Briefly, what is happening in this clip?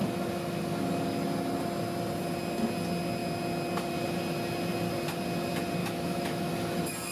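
Bourg BB3002 perfect binding line with CMT330 trimmer running in automatic mode: a steady drone of motors and blowers with constant hum tones.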